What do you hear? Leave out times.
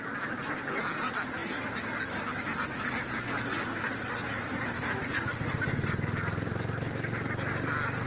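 A truckload of about three thousand domestic ducks crammed in slatted cages, quacking without pause as one dense, overlapping chorus.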